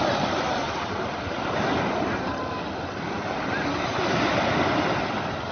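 Sea surf washing on a sandy beach with wind, a steady hiss that swells and eases gently.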